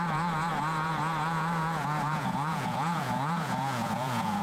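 Snowmobile engine running hard as the sled climbs a snow slope. Its pitch is fairly steady at first, then swings up and down several times a second in the second half before settling near the end.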